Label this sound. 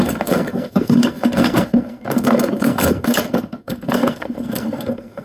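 tools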